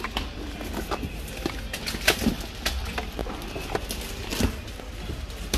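Several light knocks and clicks of Pringles cans being handled and taken off a supermarket shelf, over a steady low hum of store ambience.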